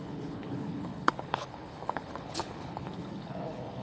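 Knife slitting open a cabezon's belly on a stone cutting board: a few sharp clicks and snaps, the loudest about a second in, over a low steady background.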